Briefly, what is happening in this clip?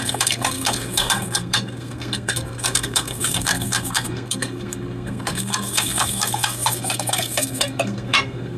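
Miso being worked into dashi broth with a utensil: a dense run of quick clinks and scrapes against the bowl. After a pause come several bouts of stirring in the pot of shijimi clams and broth, with utensil and shell scrapes.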